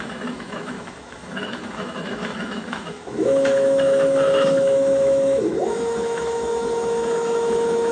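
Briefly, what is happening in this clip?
Stepper motors of a homemade CNC scroll saw's linear rails and geared rotary table whining at steady pitches as the table moves.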